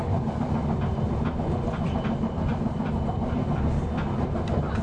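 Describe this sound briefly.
A moving suburban train: steady rumble of the running gear with irregular clicks and clatter of the wheels over the rails.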